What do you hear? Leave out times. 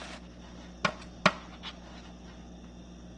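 Sharp clicks and taps from handling a plastic marinade-injector syringe over a raw turkey in a foil pan.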